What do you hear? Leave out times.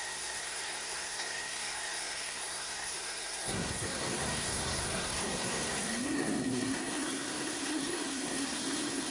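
Electric blower fan running steadily.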